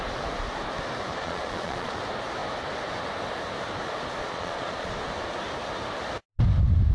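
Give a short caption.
Water overflowing the arched spillway of a full reservoir dam, pouring down the masonry face in a steady, loud rushing.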